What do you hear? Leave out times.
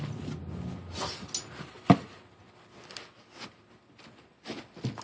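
A Boston terrier moving about as it chases a laser dot, its collar tags jangling in short bursts with scattered clicks.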